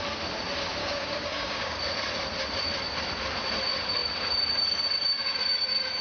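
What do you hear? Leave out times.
LDE2100 (060-DA) diesel-electric locomotive with its Sulzer 12-cylinder engine approaching and passing with a passenger train.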